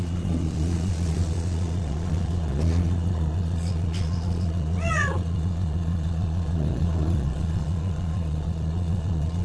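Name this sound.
cat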